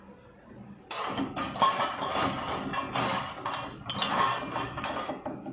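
Dishes clattering against a dishwasher's wire rack as cups are loaded, a dense run of clinks, knocks and rattles starting about a second in.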